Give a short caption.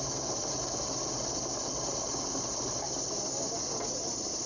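Workshop machine running with a steady high hiss over a low hum while a motorcycle wheel hub is centred on it.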